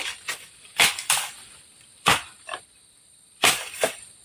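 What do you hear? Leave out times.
Bolo (machete) slashing through grass and brush.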